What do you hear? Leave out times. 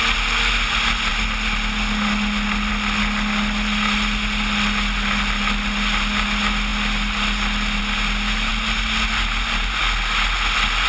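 Onboard sound of a radio-controlled Cessna 185 floatplane model in flight: its electric motor and propeller run steadily under a constant rush of air. The motor's pitch drops and rises a few times as the throttle changes.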